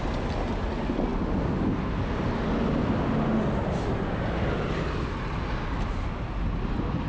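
City street traffic: vehicles running and passing on the road, a steady roar of engines and tyres, with one engine hum swelling about two and a half seconds in.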